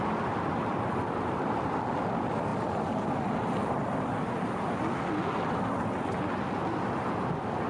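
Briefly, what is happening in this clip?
Busy city-avenue traffic: cars driving along cobblestone paving, a steady dense noise of engines and tyres.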